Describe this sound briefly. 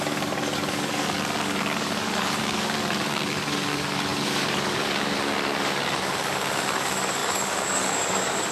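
Motorboat engine running steadily at speed, with the rush of water from the wake and wind on the microphone.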